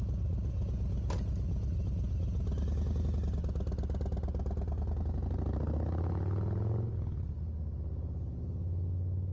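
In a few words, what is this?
motorcycle exhaust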